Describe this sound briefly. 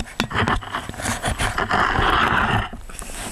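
Camera handling noise.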